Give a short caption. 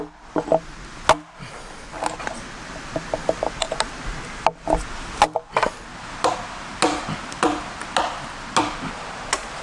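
Axe chopping into a fresh ash log, taking wood off a canoe paddle blank.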